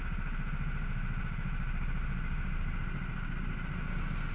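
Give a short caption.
Go-kart engines idling steadily while the karts wait in line.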